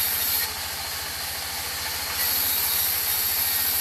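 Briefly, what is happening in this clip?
Sawmill band saw running steadily on its drive motor while its blade cuts mahogany, a loud, even machine hum.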